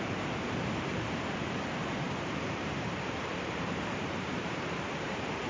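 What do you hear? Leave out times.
Heavy monsoon rain and muddy floodwater rushing down a street, a steady, unbroken hiss of falling and flowing water.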